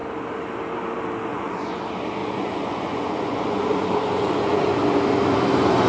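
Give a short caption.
Heavy truck engine and road noise.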